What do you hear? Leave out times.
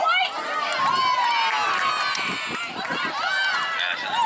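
Several voices shouting and calling out at once, overlapping, some high-pitched, with no clear words.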